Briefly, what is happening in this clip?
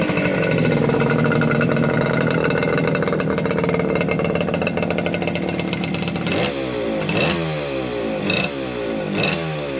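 1972 Yamaha R5's 350 cc air-cooled two-stroke parallel twin running.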